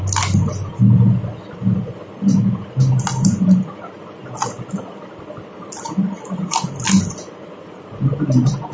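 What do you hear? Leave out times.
A 3x3 Rubik's cube turned by hand.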